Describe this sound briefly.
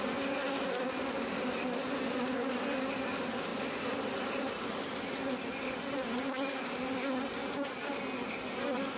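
Close-up buzzing of honeybee workers clustered in a ball around their queen, a steady hum with a few faint clicks.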